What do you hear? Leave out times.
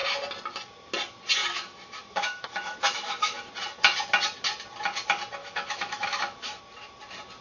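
A screwdriver scraping stuck grime and residue loose from a metal engine part, in quick, irregular rasping strokes with small clinks of metal on metal.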